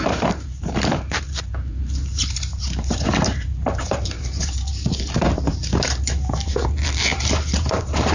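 Firework packaging being handled: quiet, irregular crinkling and crackling with scattered taps as items are pulled from the box.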